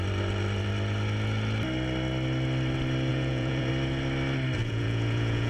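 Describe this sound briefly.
Motorcycle engine idling.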